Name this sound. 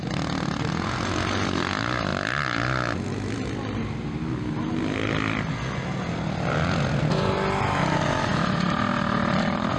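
dirt bike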